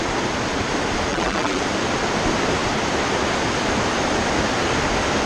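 Mountain river rushing over rapids in a rocky gorge: a steady, even sound of running white water.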